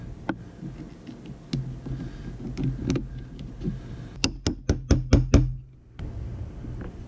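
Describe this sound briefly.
Hammer striking copper rivets to set them in a leather axe sheath.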